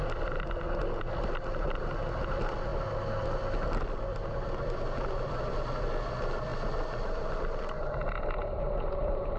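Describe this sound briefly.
A vehicle running steadily: an even, loud drone with a hum that slowly wavers in pitch.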